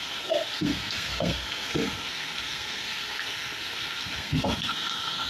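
Onions, ginger and garlic frying in oil in a pot, with a faint steady sizzle. A wooden spoon stirs them, knocking and scraping against the pot several times in the first two seconds and twice more near the end.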